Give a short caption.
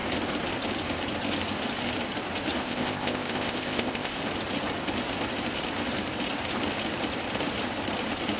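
Steady rain falling on a roof: a dense, even patter of many small drops, without let-up.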